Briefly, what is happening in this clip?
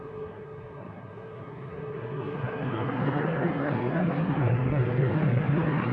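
Jet airliner engines.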